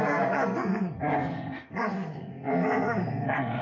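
Airedale terriers growling over a rope toy in a tug of war: play growls in long rough stretches, broken by brief pauses.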